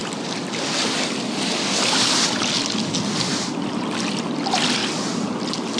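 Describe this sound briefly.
Small waves washing onto a pebble river shore, a steady rushing wash.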